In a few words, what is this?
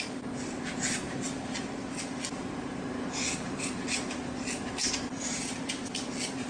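scissors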